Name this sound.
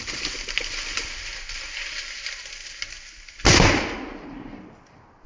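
shotgun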